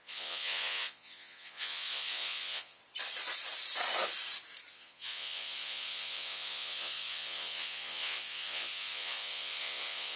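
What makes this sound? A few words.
spray can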